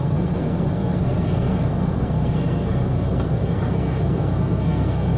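Steady low rumble of a single-deck bus's engine heard from inside the passenger saloon. From about a second in, a short high beep repeats about once a second.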